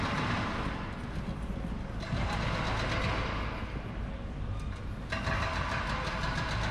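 Urban street ambience: a steady low rumble of traffic with indistinct voices of passers-by.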